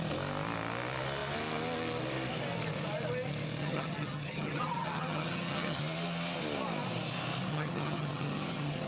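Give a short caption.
Two dirt bike engines revving up and backing off again and again as the bikes race around a tight dirt oval, their pitch rising and falling with each straight and corner.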